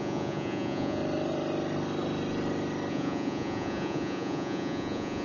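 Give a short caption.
Air-cooled reciprocating air compressor, driven by an electric motor with a flywheel fan, running steadily under test with a constant hum.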